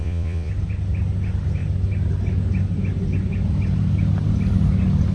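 A bird calling in a rapid run of short, evenly spaced notes, about five a second, that stops near the end. Underneath is a steady low engine-like hum that grows louder.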